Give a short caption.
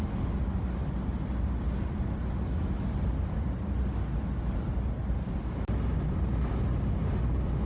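Steady low road and engine noise inside a lorry cab cruising at motorway speed, with no sudden events.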